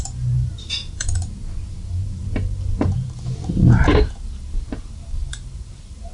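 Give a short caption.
Scattered single clicks of a computer keyboard and mouse.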